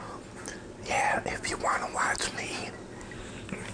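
A man whispering a few words, starting about a second in and lasting about a second and a half.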